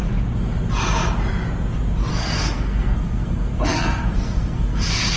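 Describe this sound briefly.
A man breathing out hard with effort while doing hanging leg raises.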